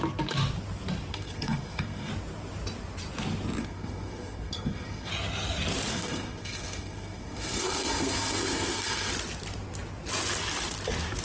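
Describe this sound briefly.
Packaging being unwrapped and handled: plastic wrapping crinkling and rustling, with a few sharp clicks and knocks.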